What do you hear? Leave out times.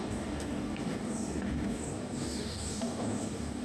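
Soft boiled pumpkin being mashed in a cooking pot.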